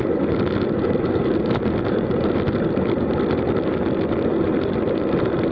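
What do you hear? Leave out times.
Steady wind rush on the microphone of a camera mounted on a road bike at cycling speed, mixed with the hum of the tyres on asphalt.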